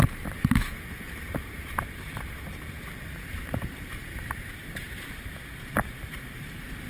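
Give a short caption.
Steady muffled outdoor rumble picked up by a moving GoPro action camera, broken by sharp knocks on the camera.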